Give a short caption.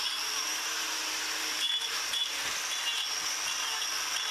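Angle grinder with a hoof-trimming disc running and grinding cattle hoof horn: a steady high whine with a rasping texture.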